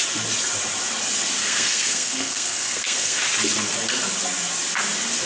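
Steady hiss of room and recording noise, with faint low murmurs and a few short sharp clicks about two and a half, three and a half and four and a half seconds in.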